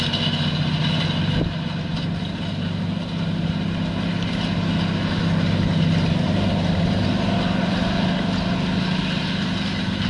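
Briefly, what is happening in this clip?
John Deere 8345R tractor's six-cylinder diesel running steadily under load while pulling a cultivator through stubble, a continuous drone with a dense upper rush.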